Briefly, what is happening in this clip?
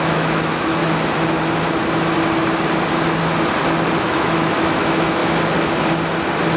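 Ultra-high-pressure water jet stripping paint from steel: a loud, steady hiss of the jet over the constant drone of the high-pressure pump unit's engine.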